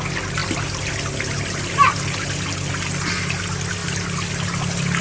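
Water jets of a hose-fed sprinkler splash mat spraying and pattering steadily, with a child's brief call about two seconds in.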